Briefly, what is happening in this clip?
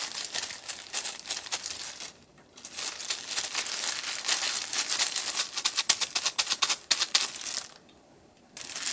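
Clear disposable plastic glove crinkling and rustling in long stretches as filling is pressed into shiitake mushroom caps, with short pauses between.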